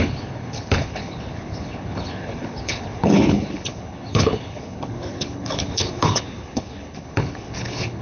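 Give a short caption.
A basketball bouncing: about seven sharp single thuds spaced irregularly.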